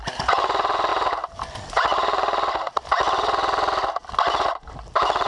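Airsoft rifle firing long full-auto bursts: a fast, even rattle of shots, about four bursts with short pauses between them.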